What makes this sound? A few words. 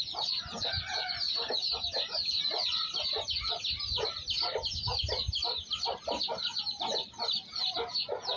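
frying oil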